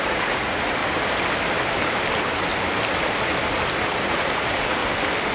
Farmland irrigation waterways, The sound of water
Zoom H2n MS + XY
Taitung City, 東51鄉道